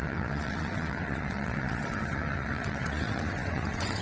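Boat motor running steadily with a low hum, and a short burst of clicking or rattling near the end.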